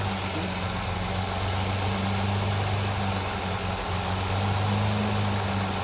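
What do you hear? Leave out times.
Lamborghini LM002's V12 engine idling steadily with an even hum. Its carburettor screw has just been set spot on, and it is idling smoothly.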